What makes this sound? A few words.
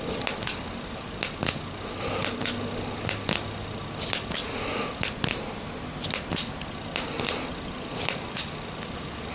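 hand clicks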